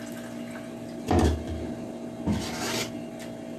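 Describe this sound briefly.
Curdled milk being scooped from a steel pot with a mug and poured onto a cloth strainer. Scattered knocks and scrapes of the mug against the pot and splashes of whey.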